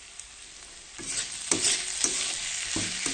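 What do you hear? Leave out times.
A spatula stirs fried potatoes through masala frying in a kadhai, scraping and clacking against the pan over the sizzle of the oil.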